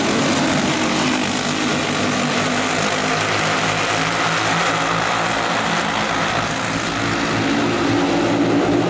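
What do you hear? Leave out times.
A pack of racing go-karts' small single-cylinder engines buzzing together as the field laps the track, their pitches rising and falling as the karts go through the turns.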